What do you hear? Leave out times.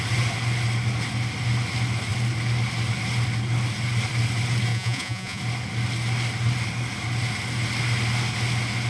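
Canal tour boat's engine running at a steady cruise, a constant low drone with a fainter higher hum above it, over the wash of water along the hull.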